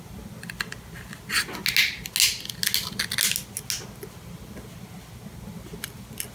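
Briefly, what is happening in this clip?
Kitchen knife blade scraping and clicking against a clam's shell as it is pried and twisted to force the shell open.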